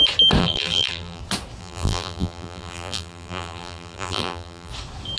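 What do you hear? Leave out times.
GE Simon XT alarm panel beeping.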